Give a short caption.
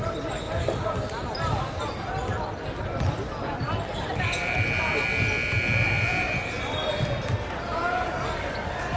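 Basketball game sounds in a gym: players' and spectators' voices, a ball bouncing on the hardwood, and shoes on the court.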